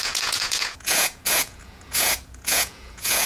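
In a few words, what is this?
spray can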